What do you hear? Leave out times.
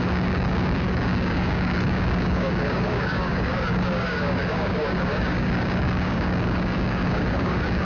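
Loud, steady engine noise from idling fire apparatus, with a steady low hum under a dense, distorted din and indistinct voices.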